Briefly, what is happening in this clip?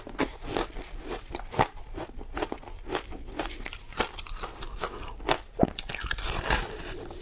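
A person biting and chewing a frozen block of matcha and milk-powder shaved ice: a dense, continuous run of sharp crunches and cracks, with a few louder bites now and then.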